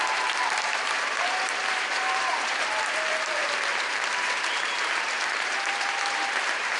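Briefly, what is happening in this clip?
Audience applauding steadily, with a few short shouts from the crowd rising above the clapping.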